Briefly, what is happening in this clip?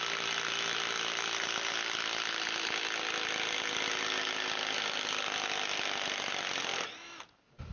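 Three runs of cordless 12-volt impact drivers (a DeWalt 12V brushless, a Milwaukee M12 and a Skil PWRCore 12) hammering a long screw into end-grain wood. Each gives a steady impacting rattle under load.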